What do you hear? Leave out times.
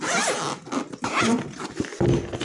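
Zipper of a hard-shell headphone carrying case being pulled open, with knocks and rustles as the case is handled.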